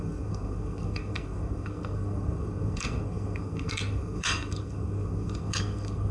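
Sharp plastic clicks and taps as batteries are pressed into the battery compartment of an LED loupe magnifier headband. Four louder clicks come in the second half, the loudest about four seconds in, over a low steady hum.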